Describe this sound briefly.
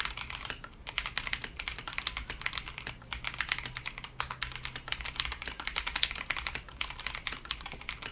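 Fast continuous typing on a Kbd67 Lite mechanical keyboard (polycarbonate plate, stock Gateron Milky Black linear switches, XDA PBT keycaps) on a thick deskmat: a dense run of key clacks with a few momentary pauses.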